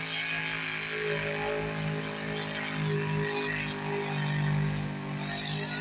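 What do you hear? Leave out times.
A pickup truck's engine revving hard on launch.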